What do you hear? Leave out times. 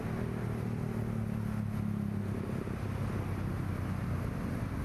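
Steady road traffic on a busy multi-lane toll road: a continuous wash of car and truck engines and tyres with a low hum.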